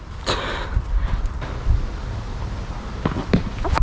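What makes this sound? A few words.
cricket ball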